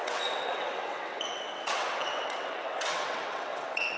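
Badminton rally: rackets strike the shuttlecock three times, roughly a second and a half apart. Short squeaks of court shoes on the wooden floor come between the hits.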